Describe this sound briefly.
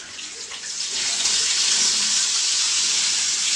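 Sliced meat sizzling in hot oil in a frying pan, stirred with a spatula.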